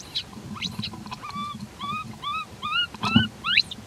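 Infant macaque crying: short high squeals that rise sharply in pitch, with a quick run of short arched coos near the middle. A dull thump comes with a loud squeal about three seconds in.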